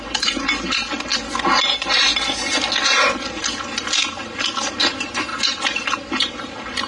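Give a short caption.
Wooden chopsticks clicking and scraping against a bowl as rice and stew are scooped into the mouth, with close-up chewing. Many quick clicks come in irregular runs.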